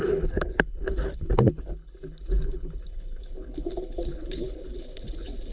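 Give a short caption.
Underwater sound picked up through a camera housing: a steady, muffled rumble of water.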